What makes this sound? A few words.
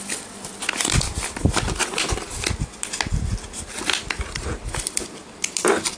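plastic packaging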